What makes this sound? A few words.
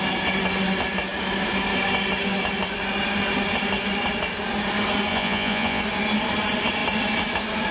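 electric train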